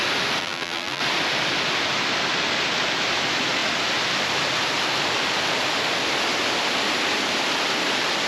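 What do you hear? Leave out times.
Steady rush of falling water from a mountain waterfall and its stream.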